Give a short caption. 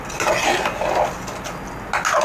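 Steel ladle scraping and clinking against the inside of an aluminium pressure cooker while stirring thick chickpea curry, in irregular strokes.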